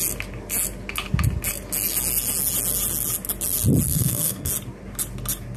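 Large Daiwa spinning reel being worked by hand: a few sharp clicks, then a soft steady whirring hiss for about two and a half seconds as the handle is cranked, and a quick run of clicks near the end.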